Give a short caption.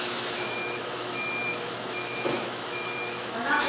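Large commercial kettle popcorn popper's load/dump alarm sounding a high, evenly repeated beep over the machine's steady hum: the signal that the batch has finished and the kettle is ready to be dumped.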